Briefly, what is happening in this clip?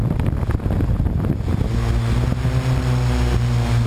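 Quadcopter drone's electric motors and propellers buzzing steadily, recorded close up by the camera on the drone itself, the pitch wavering at times as the motors speed up and slow down.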